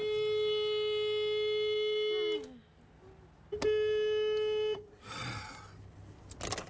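Car horn honking in a single steady tone: one long blast that ends about two and a half seconds in, then a second blast of about a second. It is the other driver honking to make the car facing him in the narrow roadworks lane back up.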